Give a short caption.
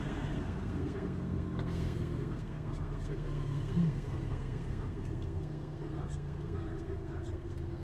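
Car engine and road noise heard from inside the cabin while driving at low speed: a steady low hum, with a few brief knocks.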